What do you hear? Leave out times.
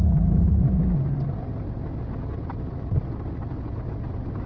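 A small pilothouse boat's engine running steadily under way with a strong low hum.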